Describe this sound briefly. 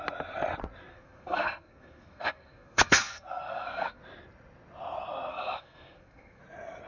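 Pneumatic grease gun on an air hose firing in short, separate bursts, each a spurt of hiss, with several sharp cracks among them, as it pumps grease into the tractor's front axle grease fittings.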